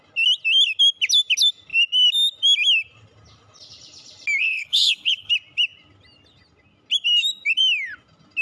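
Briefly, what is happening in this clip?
Oriental magpie-robin singing loud, varied whistled phrases of rising and falling notes in bursts with short pauses. A few harsh, scratchy notes come in among them.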